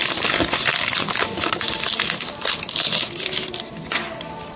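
Foil trading-card pack wrapper crinkling and tearing as it is ripped open and the cards are pulled out: a rapid run of sharp crackles that thins out after about three seconds.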